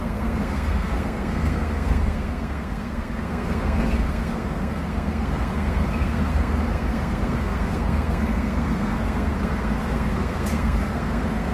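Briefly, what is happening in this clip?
Scania DC09 five-cylinder diesel of a Scania K250UB midibus running steadily under way, heard from inside the passenger cabin together with road noise.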